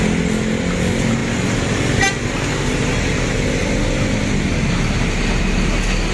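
TransJakarta city bus pulling in to a stop with its engine running, among city traffic. A steady droning tone runs through the first half and then fades, and a brief high ticking comes about one and a half seconds in.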